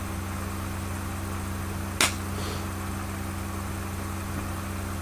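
Steady electrical mains hum, with a single sharp click a little over one and a half seconds in.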